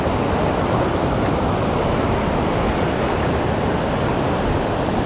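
Mountain river rushing over rocky whitewater rapids: a steady, even rush of water.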